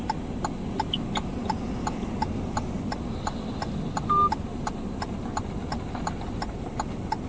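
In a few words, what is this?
car indicator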